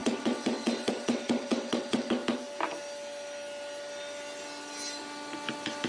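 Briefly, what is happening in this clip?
Wooden mallet tapping shaped wooden plugs down into holes in a pine block.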